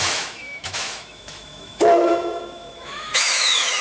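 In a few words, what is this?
steam locomotive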